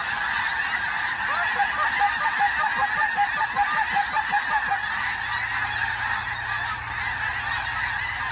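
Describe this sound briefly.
A huge flock of snow geese calling as it circles overhead, a continuous din of countless overlapping honks.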